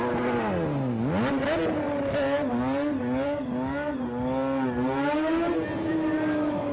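Sport motorcycle engine revving hard. Its pitch drops steeply about half a second in and climbs back, then rises and falls over and over with the throttle before holding steady near the end. A few sharp crackles come around one and a half seconds in.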